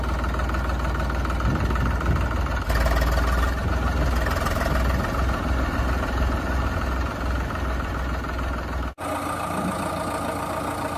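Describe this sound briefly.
Heavy vehicle engine running with an idling, knocking beat, heard as tractor and backhoe-loader engine sound.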